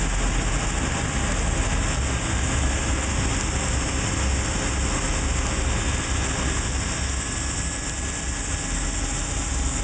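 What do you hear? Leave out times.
Butler Newall CNC strut grinder running: a steady low machine hum under a constant hiss of coolant spraying as the wheel grinds a long steel shaft.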